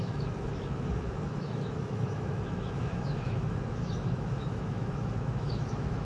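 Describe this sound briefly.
Steady low background rumble with birds chirping.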